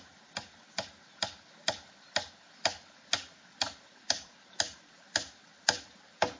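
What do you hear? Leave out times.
Hammer driving nails through bamboo poles into a wooden log: two single blows.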